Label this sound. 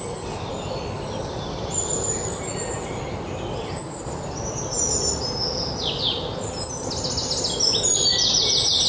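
bird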